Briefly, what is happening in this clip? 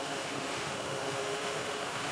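M690L multirotor drone in flight, its motors and propellers making a steady buzz with a wavering high whine.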